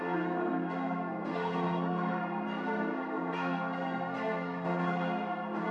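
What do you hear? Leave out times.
Large swinging church bells from a four-bell peal cast by Rüetschi of Aarau in 1904, tuned F, A, c, f to an F major chord, with the heaviest bell over 8 tonnes.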